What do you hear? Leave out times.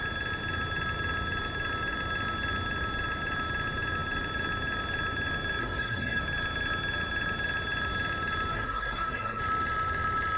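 Level-crossing electric warning bell ringing continuously, its rapid strokes merging into a steady ringing tone.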